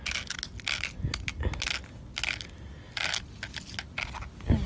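Handling noise from an iPod Touch 2nd gen with a loose screen assembly being picked up off rough stone ground: a string of small clicks and gritty scrapes.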